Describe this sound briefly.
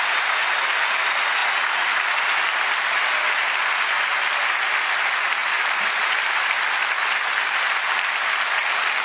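Large arena crowd applauding steadily without a break, with a few faint whistles through it.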